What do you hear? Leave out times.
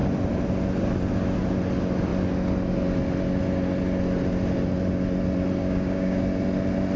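Sport motorcycle engine heard from the bike while riding at a steady town speed.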